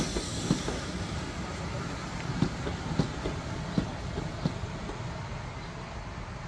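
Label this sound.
train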